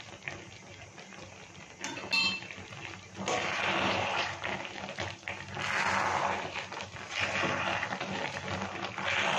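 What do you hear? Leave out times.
A flat metal spatula stirring and scraping sticky jujubes in jaggery syrup around an aluminium kadai.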